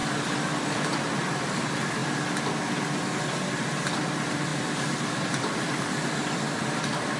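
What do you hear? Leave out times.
Automatic facial tissue packing machine and the surrounding tissue production machinery running.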